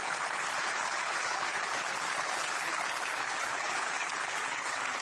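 A large audience applauding steadily, many hands clapping at once.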